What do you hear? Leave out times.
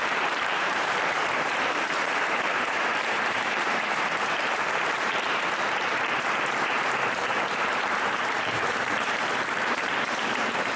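Audience applauding, a dense and steady clapping that never lets up.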